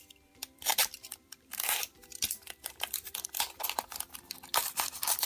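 Small cardboard blind box being handled and opened by hand: an irregular run of scrapes, taps and light crinkles as the flaps are worked open and the contents pulled out.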